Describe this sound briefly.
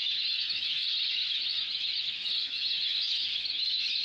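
A large flock of migratory waterbirds on a lake calling all at once.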